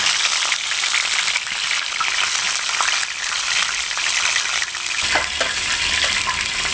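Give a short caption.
Bone-in chunks of meat sizzling loudly as they sear in hot fat on a large round steel griddle disc. A steady frying hiss that shifts abruptly in character several times.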